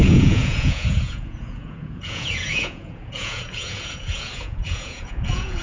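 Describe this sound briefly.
Electric motor and gearbox of an RC 6x6 rock crawler whirring in stop-start bursts as it crawls over logs.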